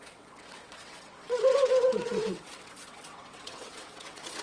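Plastic packaging crinkling faintly as a pack of socks is handled and opened. About one and a half seconds in there is a short, high voice-like sound lasting about a second, its pitch falling at the end.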